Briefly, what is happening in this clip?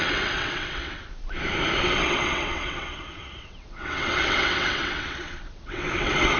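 A man breathing slowly and deeply, close to the microphone.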